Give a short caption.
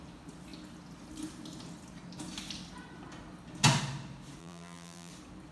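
Washing up by hand in a metal basin: water sloshing and splashing.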